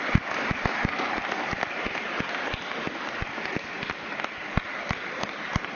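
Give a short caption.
Crowd applause: many people clapping steadily and densely throughout.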